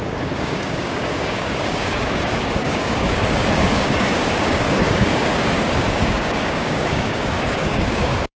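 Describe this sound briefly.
Ocean surf washing in over a rocky shore.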